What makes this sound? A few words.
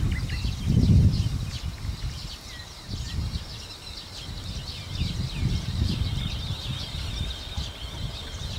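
birds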